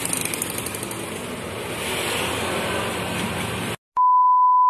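Steady street-side background noise with an engine running. About four seconds in it cuts off and a loud, steady test-tone beep, the kind played over TV colour bars, sounds for just under a second, then stops abruptly.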